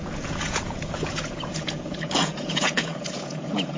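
Hands digging into a muddy crab hole among dry grass, rustling and crackling, with a few sharper crackles about two and a half to three seconds in.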